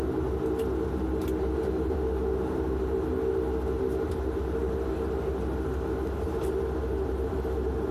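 Cabin drone of a Dash 8-400's Pratt & Whitney PW150A turboprop engines and propellers while the aircraft taxis: a steady low rumble with several steady tones on top, unchanging throughout.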